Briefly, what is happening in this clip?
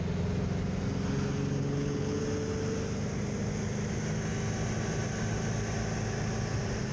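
Piston engine of an aerobatic biplane running hard in flight, with wind rush over the airframe heard from inside the cockpit; the engine note shifts in pitch through the manoeuvres.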